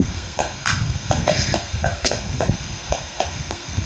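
Thin sticks tapping on notebooks and a plastic toy drum in a quick, uneven drumming rhythm, about four or five light taps a second.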